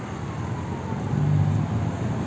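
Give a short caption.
Street traffic passing: car engines and tyre noise.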